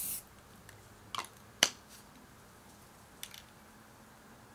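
Aerosol spray paint can spraying with a steady hiss that cuts off about half a second in. A few sharp clicks follow, the loudest about one and a half seconds in.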